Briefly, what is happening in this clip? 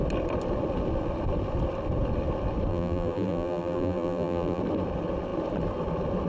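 Wind rush and tyre noise from a road bike riding at race speed in a pack, picked up by the bike's action-camera microphone, with scattered light clicks and knocks.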